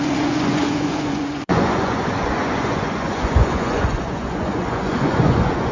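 A boat's engine drones steadily over rushing water, then cuts off abruptly about one and a half seconds in, giving way to the wash of sea waves against a rock breakwater, with wind on the microphone.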